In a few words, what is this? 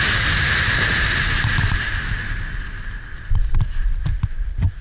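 wind noise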